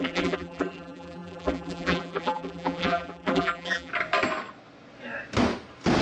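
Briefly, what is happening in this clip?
Irregular metal clinks and knocks of steel transmission parts being handled as the case of a Honda BOYA automatic transmission is worked loose and lifted off.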